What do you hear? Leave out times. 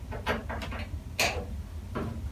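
Irregular sharp clicks and light taps of a screwdriver and screws being handled against the washer's cabinet as screws are fitted, about a dozen in all.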